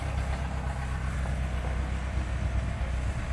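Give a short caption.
Heavy truck engine running with a steady low rumble as the truck carries a crawler bulldozer on its flatbed.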